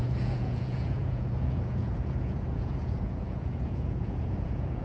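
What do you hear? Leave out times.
Low, steady boat engine drone over rushing water and wind noise.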